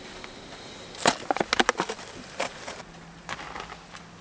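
Clicks and rattling of a small metal Primus kettle being handled on a camp stove's metal grate: a quick cluster of sharp clicks about a second in, then a couple of single clicks, followed by hot water being poured into an instant ramen cup.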